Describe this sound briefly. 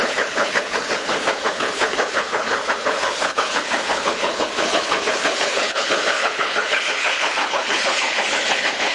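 Steam exhaust beats of GWR Manor-class 4-6-0 'Foxcote Manor', a two-cylinder locomotive, working hard as it pulls a train away. The quick, even chuffing fades steadily as the train recedes into the distance.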